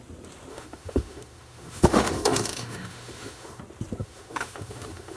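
Thumps, knocks and scuffs on a wooden truck bed as a deer carcass is shifted on it and a person steps across the boards. The loudest clatter comes about two seconds in, with a few lighter knocks after it.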